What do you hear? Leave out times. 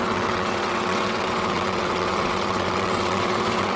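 Heavy off-road trial trucks' diesel engines running steadily under load as the nearest truck crawls through mud.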